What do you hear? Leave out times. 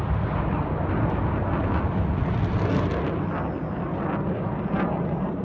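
Jet noise of an F/A-18 Hornet flying overhead.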